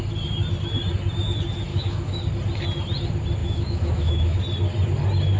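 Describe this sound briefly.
Many small birds chirping and twittering in the trees, with a steady high insect buzz underneath and a low rumble of wind or handling noise.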